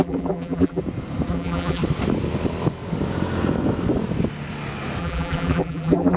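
Hellenic Railways (OSE) class 120 electric locomotive running away after passing, its rumble and hum fading, with wind noise on the microphone.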